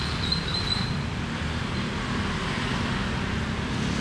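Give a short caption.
City road traffic passing.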